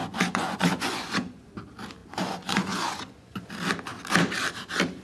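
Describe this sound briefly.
Kitchen knife slicing a bell pepper on a plate.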